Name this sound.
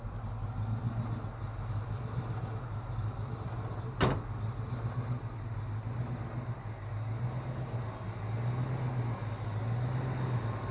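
vehicle engine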